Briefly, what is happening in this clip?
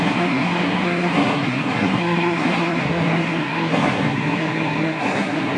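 Inside the motor car of a 103-1500 series electric train (KuMoHa 103-1512) while it is running: steady traction-motor and gear hum.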